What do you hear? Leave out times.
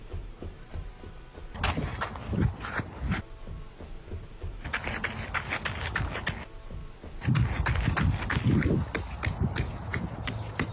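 Footsteps and scuffing with irregular knocks and thumps, in uneven clusters with stretches of rustling.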